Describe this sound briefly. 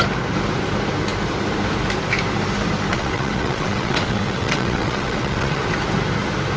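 Scattered light clicks and taps of hands handling the parts and wiring inside an opened Hitachi CP-X5022WN projector, over a steady hiss with a low hum.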